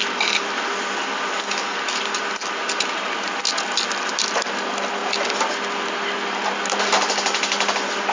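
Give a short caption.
Hammer blows on a steel shaft being driven into a gearbox housing, with metal rollers and pins clinking as they are set into the housings.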